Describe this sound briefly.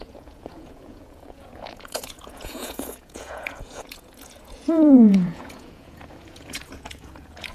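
Close-up eating of instant noodles: chewing and slurping with many small wet clicks.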